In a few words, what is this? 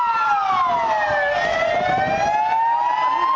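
police siren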